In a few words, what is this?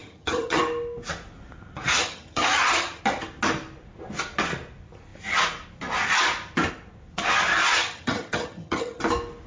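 putty knife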